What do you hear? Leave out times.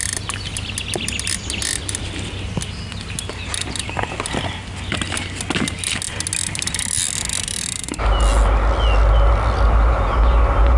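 Spinning reel on a carp rod clicking and whirring in short runs as it is worked and cast.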